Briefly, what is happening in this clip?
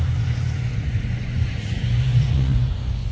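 An engine running with a steady low hum, gradually fading as it moves away.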